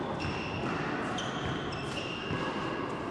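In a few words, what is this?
tennis ball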